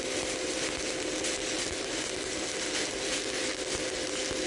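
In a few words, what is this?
welding arc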